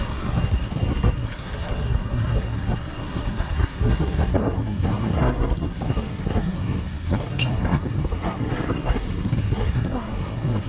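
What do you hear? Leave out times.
Hero Xpulse 200 motorcycle's single-cylinder engine running at a steady cruise on a gravel track, with wind on the microphone.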